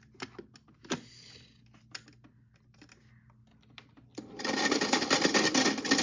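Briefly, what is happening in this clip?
A few light clicks as the door of a toy Tide washing machine is shut.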